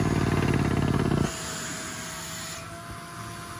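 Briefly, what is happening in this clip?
Epiroc LM 100 pneumatic crawler drill rig drilling rock, its rock drill hammering loudly with a rush of air.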